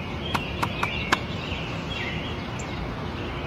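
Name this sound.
birds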